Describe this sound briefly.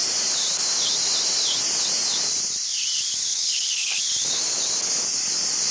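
Dustless Blasting wet abrasive blaster: the nozzle sprays compressed air, water and abrasive against a metal engine part in a steady, loud, high hiss.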